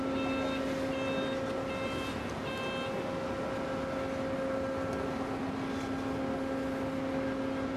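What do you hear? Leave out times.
Heavy machinery running with a steady hum at one pitch.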